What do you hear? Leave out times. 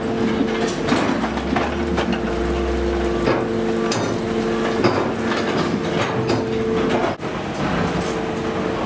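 Log yard machinery running: a timber lorry's hydraulic loader crane unloads logs onto the sorting-line conveyor.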